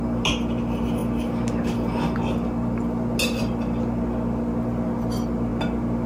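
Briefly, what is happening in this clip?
Knife cutting a slice of coconut cake and clicking against the plate: a few short clicks.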